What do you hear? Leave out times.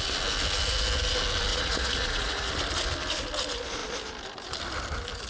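Sur-Ron Ultra Bee electric dirt bike riding a forest trail: a steady electric-motor whine over rolling and wind noise.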